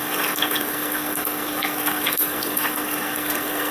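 Mostly quiet room tone with a faint steady hum and scattered small ticks of a plastic-packaged badge being handled, with one sharper click a little past halfway.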